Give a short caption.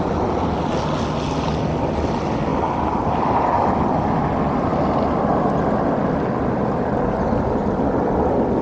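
Wind rushing through the trees and over the microphone.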